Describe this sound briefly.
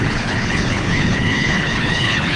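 A large mixed flock of shorebirds, ruddy turnstones and red knots, calling without pause.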